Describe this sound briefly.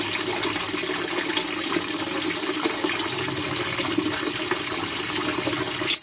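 Water circulating in a goldfish tank's pump-and-hose filter setup, a steady splashing and bubbling, with three brief sharp ticks along the way.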